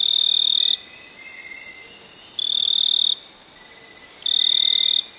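Night-time insect chorus of crickets: a steady high-pitched buzzing, with a louder, lower trill that sounds three times, each under a second long, about two seconds apart.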